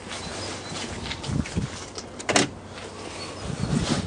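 A building's glass entrance door being opened, with footsteps on paving, a sharp click about two and a half seconds in, and a knock as the door swings open near the end.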